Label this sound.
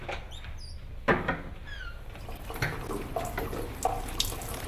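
running water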